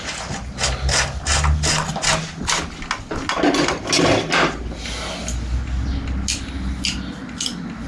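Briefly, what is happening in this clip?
Ratchet wrench clicking through repeated strokes as a bicycle's rear axle nuts are tightened.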